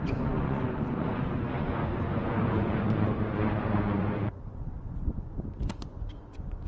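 A loud, steady engine drone that cuts off abruptly about two-thirds of the way in. After it come quieter surroundings with a few sharp taps.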